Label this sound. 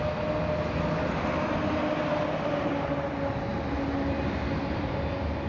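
jet engine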